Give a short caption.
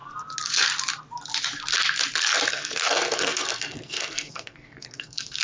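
Trading cards and foil pack wrappers being handled: cards flipped and shuffled through by hand, with wrapper crinkling, in irregular rustles.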